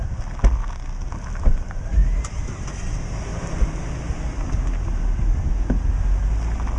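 Hummer H3 engine idling, a low steady rumble, with a few light knocks about a half, one and a half and two and a half seconds in.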